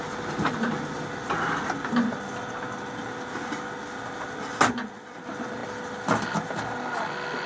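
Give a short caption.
Electric motor and hydraulic pump of a brick-making machine's power pack running with a steady hum. Irregular knocks and clatter from the press and the bricks being handled sound over it, a few of them sharp and loud.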